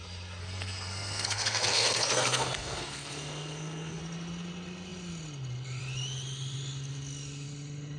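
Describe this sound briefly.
Electric RC car on a full-throttle speed run.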